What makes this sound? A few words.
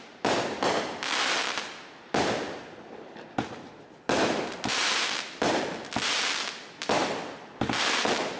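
fireworks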